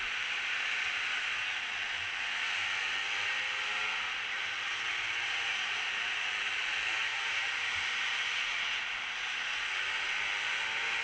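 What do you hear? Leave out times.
Mini moto engine revving up and down as it is ridden through corners.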